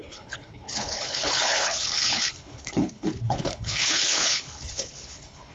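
Clear plastic packaging bag crinkling and rustling as a small mosquito trap lamp is slid out of it, in two stretches with a few light handling clicks between.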